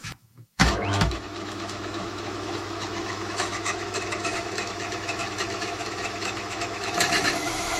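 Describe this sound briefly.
A drill press motor switches on with a click and runs steadily while an M8 counterboring bit cuts into a steel block, the cutting noise swelling and easing as the quill is fed.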